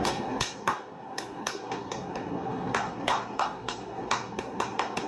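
A young child clapping his hands, about fifteen light, sharp claps at an uneven pace.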